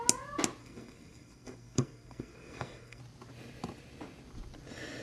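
Small metal clicks and light scraping as a Spyderco Positron folding knife's steel liner and handle parts are handled and worked apart, with a short rising squeak near the start.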